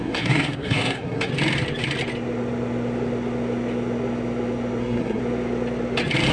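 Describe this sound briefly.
Sewing machine running: its motor hums steadily, and several short bursts of rattling stitching come through it as the backpack's zipper is sewn.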